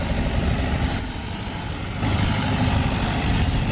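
John Deere 2850 tractor's diesel engine running steadily while pulling a disc harrow, getting louder about two seconds in.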